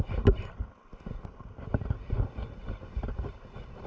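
Wind buffeting the microphone in irregular low thumps, with a faint steady hiss.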